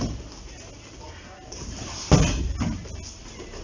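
A kick striking a partner's held-up boxing glove with a sharp thud about two seconds in, followed by a fainter knock half a second later.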